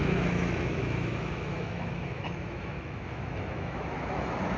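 Steady background engine noise, with a single light click about two and a half seconds in.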